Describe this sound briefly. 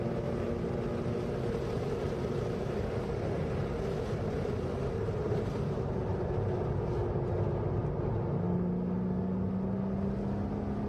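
A Porsche's engine is heard from inside the car under hard acceleration on track. Its pitch climbs steadily, drops back at each gear change and climbs again.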